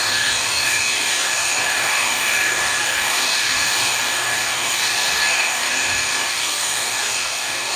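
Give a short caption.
Corded rotary polisher spinning a foam buffing pad against a freshly clear-coated painted steel panel: a steady high motor whine over the rush of the pad, buffing the clear coat to a gloss.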